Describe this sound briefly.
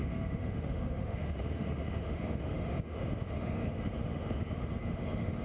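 Harley-Davidson V-twin motorcycle running steadily at cruising speed, with road and wind noise over the camera.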